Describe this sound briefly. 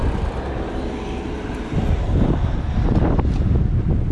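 Road traffic passing, heard from a bicycle riding through city streets, with wind rumbling on the action camera's microphone.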